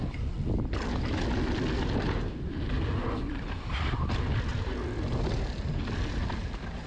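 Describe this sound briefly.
Mountain bike riding fast down a dirt trail: steady rushing wind on the microphone and tyre roar, broken by frequent short clatters and knocks as the bike runs over bumps.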